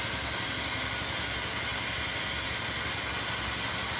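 Machinery running steadily: a constant low hum under an even hiss, with no change in pitch or level.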